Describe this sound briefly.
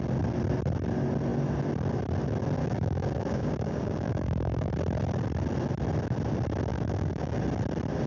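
2017 Camaro SS 1LE's V8 at full throttle, pulling through third into fourth gear, under heavy wind and road noise at over 100 mph, heard from inside the car.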